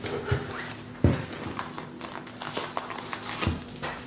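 Clear plastic wrapping of a sticker album pack crinkling and rustling as it is cut open with scissors and handled, with a couple of sharper crackles about a second in and near the end.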